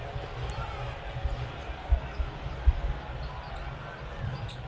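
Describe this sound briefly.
Arena crowd murmuring.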